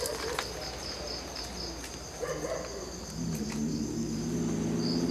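Crickets and other night insects chirping steadily; a low steady hum joins about three seconds in.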